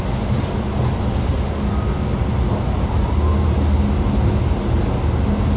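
Steady running noise inside a moving Xiamen King Long XML6125JHEVG5CN1 hybrid city bus, mostly a low rumble from the drivetrain and road.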